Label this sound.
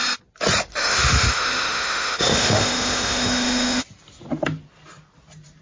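power drill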